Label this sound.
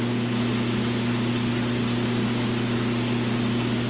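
parrot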